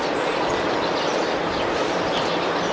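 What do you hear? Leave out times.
Steady, loud city background noise: an even, dense rushing hiss with faint ticks through it, of the kind made by rail or road traffic close by.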